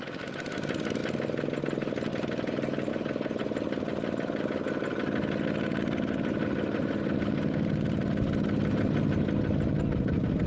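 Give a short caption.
Kubota RT155 power tiller's single-cylinder diesel engine running under load, pulling a loaded rice trailer in mud.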